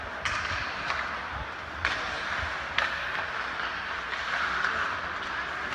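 Ice hockey play on an arena rink: a steady hiss of skate blades on the ice, broken by several sharp knocks of sticks and puck.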